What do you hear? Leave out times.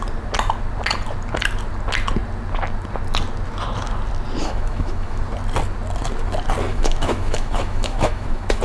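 Close-miked mouth sounds of a person chewing a crisp baked dessert, with many small, irregular crunchy clicks.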